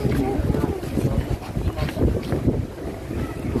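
Wind buffeting a handheld camera's microphone as a low, uneven rumble, with scattered knocks from the camera being handled. Faint voices can be heard behind it.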